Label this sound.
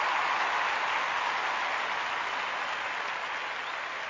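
applause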